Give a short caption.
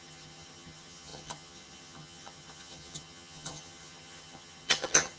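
Small scattered taps and clicks of a plastic Play-Doh roller and toy pieces on a wooden tabletop as white dough is rolled flat.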